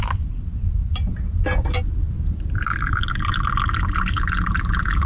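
Hot water poured from a camp pot into a paper pour-over coffee filter, stopping just after the start; a few sharp clicks follow. Then brewed coffee runs from the filter into a metal camp mug in a steady trickle.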